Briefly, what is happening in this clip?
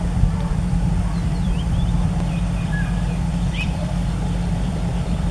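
A steady low engine hum that holds unchanged throughout, with faint short bird chirps now and then above it.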